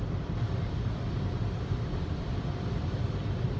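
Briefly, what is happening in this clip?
Steady low rumble inside a car's cabin: engine and road noise heard through the closed windows.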